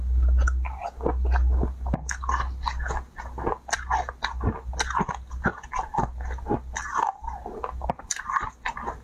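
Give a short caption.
Close-miked crunching and chewing of powder-coated ice, a dense run of sharp crunches and cracks with no pause.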